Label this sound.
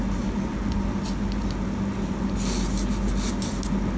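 pencil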